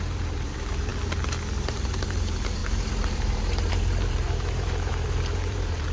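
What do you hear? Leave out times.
Rain falling.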